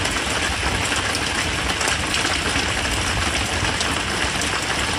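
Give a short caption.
Steady rain falling, with a few louder single drops striking close by.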